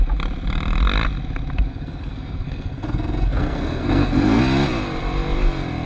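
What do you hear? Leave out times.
ATV engine running under way, its pitch rising and falling as the throttle is worked.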